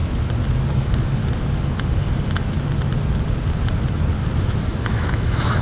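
Wind rumbling steadily on the microphone, with faint scattered ticks over it.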